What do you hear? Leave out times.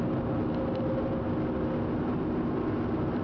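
Car cabin noise at highway speed: a steady drone of tyres, engine and wind, with a low, constant hum.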